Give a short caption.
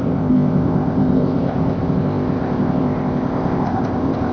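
O gauge three-rail toy trains running on a large layout: a steady rumble of wheels on the track, with a faint low hum that comes and goes.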